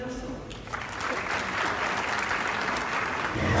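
Audience applauding in a large hall, the clapping swelling from about a second in. A man's voice over a loudspeaker reads out the next graduate's name near the end.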